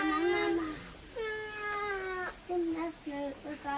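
Infant screaming and crying in a run of wailing cries, the longest held about a second before it breaks off.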